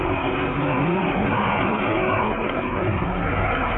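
Steady road and engine noise inside a moving car, as picked up by a dashcam, with a faint low engine hum running under it.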